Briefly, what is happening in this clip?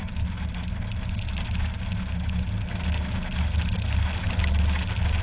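Mazda MX-5 Miata driving with its top down: the engine runs steadily under a strong, uneven wind rumble over the open cockpit. A few sharp knocks from the road come through now and then.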